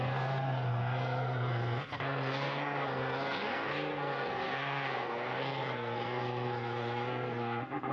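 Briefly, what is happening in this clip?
Off-road vehicle's engine under hard throttle on a sand-dune climb.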